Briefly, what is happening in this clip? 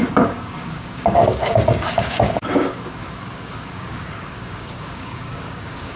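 Wire whisk beating an egg into thick choux pastry dough in a stainless steel bowl, its wires clinking and scraping against the metal.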